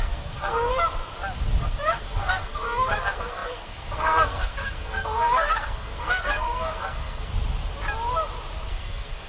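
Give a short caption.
A flock of birds calling continuously, many short overlapping calls, over a low rumble.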